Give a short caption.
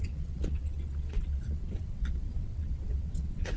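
Low steady vehicle rumble, with a few faint scattered clicks.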